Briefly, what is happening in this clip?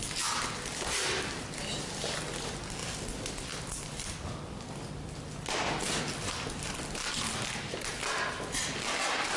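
A purple plastic bag wrapped with tape around cotton wool rustling and crinkling as hands pull and tear it open, with irregular dull knocks from handling.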